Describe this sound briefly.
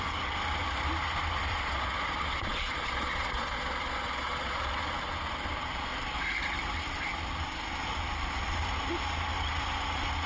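Kart engine running at racing speed through a lap, with wind buffeting the onboard camera's microphone as a constant low rumble.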